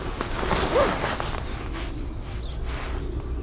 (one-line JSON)
{"title": "Punnetts Town, UK - Great Spotted Woodpecker Drumming", "date": "2017-02-04 14:00:00", "description": "Great Spotted Woodpecker drumming in nearby Oak tree. Tascam DR-05 internal mics with wind muff.", "latitude": "50.95", "longitude": "0.31", "altitude": "123", "timezone": "GMT+1"}